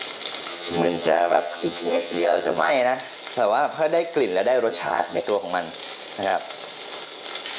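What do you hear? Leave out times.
Cubes of beef sizzling as they fry in hot oil in a stainless steel saucepan.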